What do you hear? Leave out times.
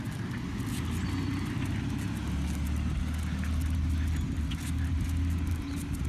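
Road traffic.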